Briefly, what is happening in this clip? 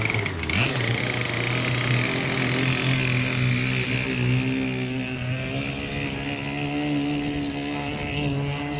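Stihl 088 chainsaw's two-stroke engine running at steady high revs while it drives a surface-drive boat propeller.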